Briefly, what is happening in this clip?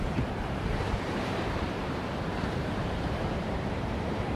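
Ocean surf breaking on a sandy beach, with wind buffeting the microphone.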